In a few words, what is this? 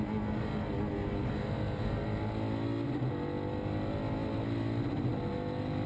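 race car engine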